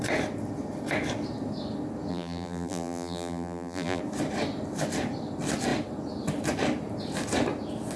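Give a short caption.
Kitchen knife mincing a garlic clove on a wooden cutting board.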